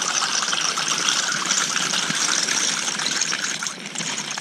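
Dry pasta shells poured from a plastic bag into a pot of water on a lit gas camping stove: a dense stream of small rattling clicks and splashes over a steady hiss. It eases off a little after four seconds in.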